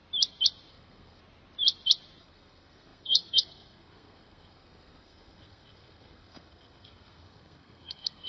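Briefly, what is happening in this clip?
Quail calling.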